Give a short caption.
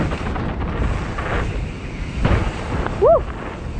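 Mountain bike descending a dirt singletrack at speed: wind buffeting the helmet-camera microphone, with tyres rumbling over dirt and the bike rattling and knocking over bumps.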